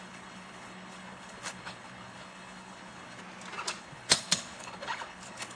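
Sharp metal clicks and clinks from a socket wrench with an Allen bit working the bolts of a motorcycle brake disc, mostly in a short cluster a little past halfway, with the two loudest close together. A faint steady hum runs underneath.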